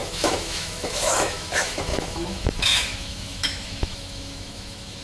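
A metal spatula stirs and scrapes bitter gourd sabzi in a metal kadai, with a series of scrapes and clanks against the pan over a light sizzle. The strokes stop about three and a half seconds in.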